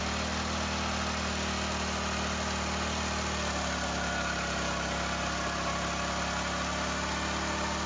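Predator single-cylinder go-kart engine running at a steady speed while the kart is held in place and its rear tyre spins on the pavement, smoking.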